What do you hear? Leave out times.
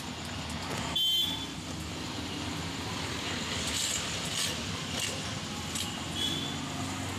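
Motorcycle and street-traffic engines running.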